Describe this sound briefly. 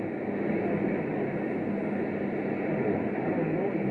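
AM static from a receiver tuned to the 27.025 MHz CB channel: a steady rushing hiss with a faint low hum underneath and no clear transmission.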